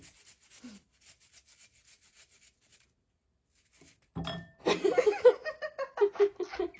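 Carrot being grated on a fine rasp grater: faint, quick scraping strokes, several a second, for about three seconds. After a pause and a soft thump, a person's voice comes in loudly in short choppy bursts over the last two and a half seconds.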